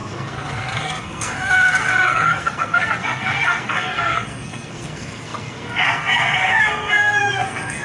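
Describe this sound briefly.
Roosters crowing: four long crows.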